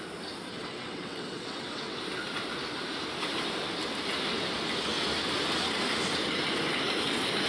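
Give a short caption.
R188 subway train arriving on elevated track, growing steadily louder as it approaches, wheels clattering over the rails.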